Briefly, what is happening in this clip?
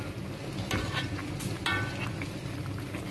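Mantao dough buns deep-frying in oil in a wok, a steady sizzle. Metal tongs clink sharply against the wok a handful of times as the buns are turned, each clink ringing briefly.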